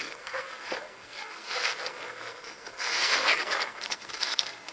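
Irregular rustling and scraping, like dry plant material or a covering being handled, in uneven bursts, loudest about three seconds in.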